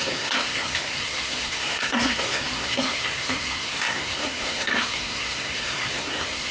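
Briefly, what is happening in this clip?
Rock-hard salt crust and a charred, beer-soaked cotton towel cracking and crunching as metal tongs and fingers break them open on a wooden board. About seven sharp cracks come at uneven gaps.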